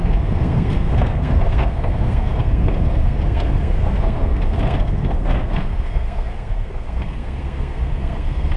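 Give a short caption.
Jeep driving slowly on a dirt and gravel trail, heard as a steady low rumble of wind buffeting the microphone over the engine and tyres on gravel.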